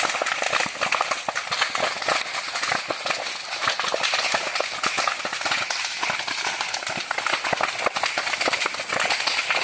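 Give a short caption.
Grass and brush fire burning, with dense, continuous crackling and snapping of burning vegetation.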